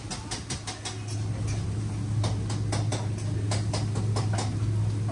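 Kitchen clatter: a quick run of sharp taps and clicks from cooking utensils, then scattered single taps, over the steady low hum of the extractor hood.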